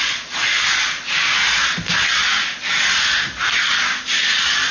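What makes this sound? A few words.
rubbing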